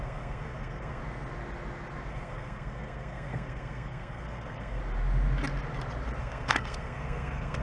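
2015 Ford Mustang's V8 exhaust rumbling steadily at low speed in a parking garage, heard from inside the car. The rumble swells briefly about five and a half seconds in as the throttle opens, and a few short sharp knocks follow near the end.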